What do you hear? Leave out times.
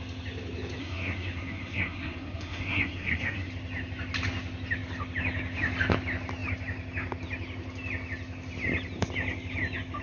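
A flock of 41-day-old young chickens peeping and cheeping continuously, many short high calls overlapping, with a few sharp clicks now and then. A faint steady hum runs underneath.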